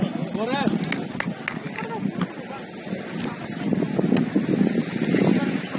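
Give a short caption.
Seven-a-side football match on artificial turf: players calling to each other over a patter of running footsteps.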